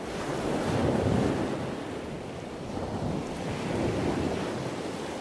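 Wind buffeting the camera's microphone: a rushing noise that swells about half a second in and again about three and a half seconds in.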